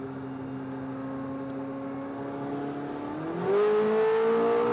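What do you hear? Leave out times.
2024 Corvette C8 Z06's 5.5-litre flat-plane-crank V8 being driven hard on track.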